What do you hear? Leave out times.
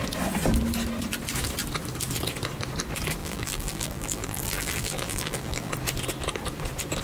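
Close-miked eating sounds of a mukbang: chewing and mouth clicks over a dense run of small crackling clicks.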